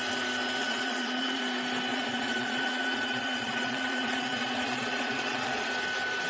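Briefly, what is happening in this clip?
Four-axis stone CNC router running: a steady high spindle whine over a constant hiss of noise, with a lower hum beneath, all at an even level.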